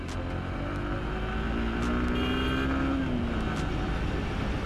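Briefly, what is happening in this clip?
Hero Xtreme 160R's single-cylinder engine running under way, over heavy wind rumble on the microphone.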